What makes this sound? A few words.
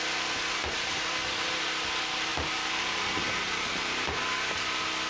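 tool striking brick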